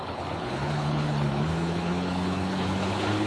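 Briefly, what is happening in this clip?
Jeep Wrangler's engine revving up and down as it pushes through deep swamp water.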